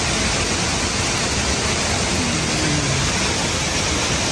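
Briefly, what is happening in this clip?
Loud, steady rush of falling water from a waterfall, an even wash of noise with no breaks.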